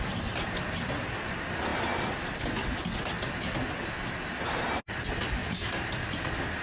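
Automatic cosmetic lotion filling machine running: a continuous mechanical clatter from the pneumatic air-blowing and filling heads and the bottle conveyor, with repeated short bursts of air hiss and knocks as the heads cycle.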